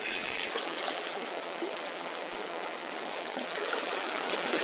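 Shallow, clear river flowing steadily over a rocky bed, a continuous rushing ripple.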